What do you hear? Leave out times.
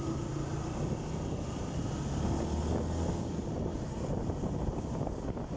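Motorcycle engine running under way.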